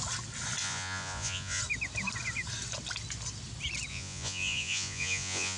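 A brood of ducklings peeping in quick runs of short, rising cheeps, over a steady low rumble.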